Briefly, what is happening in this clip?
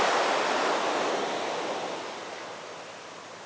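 Heavy storm surf.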